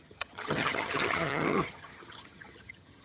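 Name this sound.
water splash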